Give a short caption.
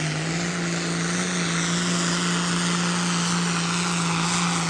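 Ford farm tractor's diesel engine running flat out under heavy load as it drags a weight-transfer pulling sled.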